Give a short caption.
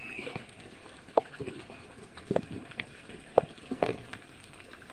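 Creek water trickling steadily.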